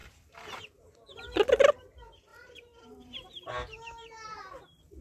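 Mother hen clucking softly among her month-old chicks, which give short high peeps; a brief loud call or knock stands out a little before one and a half seconds in.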